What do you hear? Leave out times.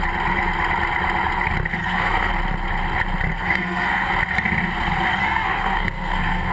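Race car engine heard from inside the cockpit, loud and steady.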